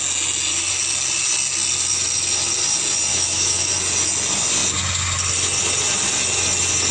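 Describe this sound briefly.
Angle grinder grinding during heavy-equipment repair, running steadily with a high-pitched hiss.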